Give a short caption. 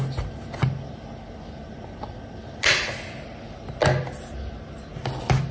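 Hard plastic clicks and taps from a DeWalt Tough Case screwdriver-bit set being handled: bits in their plastic clips and the clear insert tray knocking against the yellow case.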